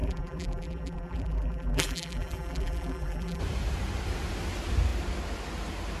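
Ride noise inside a moving all-electric articulated city bus: a steady low rumble with a hiss on top. About one and a half seconds in, the hiss turns suddenly louder and brighter and stays so.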